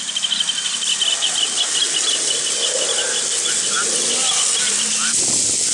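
An insect chirping in a rapid, even trill, with a few faint short chirps over it. Near the end it is cut off by a sudden, louder steady hiss.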